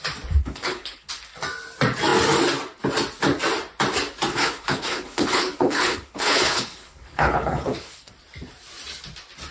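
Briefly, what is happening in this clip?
Hand tools knocking, clicking and scraping on a plywood subfloor as old vinyl plank flooring is pried up, in a run of irregular sharp knocks.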